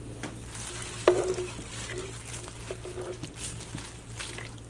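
A spoon stirring chopped kale into a pot of soup: wet rustling and scraping, with a few light knocks of the spoon against the pot, the clearest about a second in.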